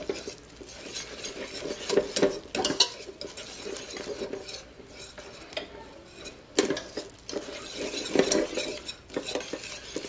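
Wire whisk stirring and scraping a thick onion, jalapeño, flour and milk mixture around a stainless steel pan, with irregular clicks of metal on metal as the milk is worked in. The sound stops suddenly near the end.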